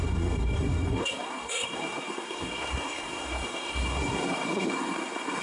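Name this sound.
motorcycle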